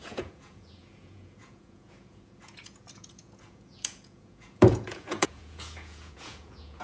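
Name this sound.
ice in glass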